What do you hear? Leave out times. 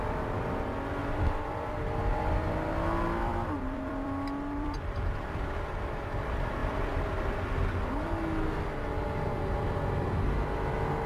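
A Porsche Cayman S's flat-six engine, heard from inside the cabin at speed on a race track. The revs climb.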